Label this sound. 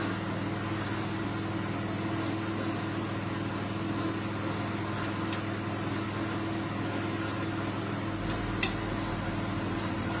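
electric motor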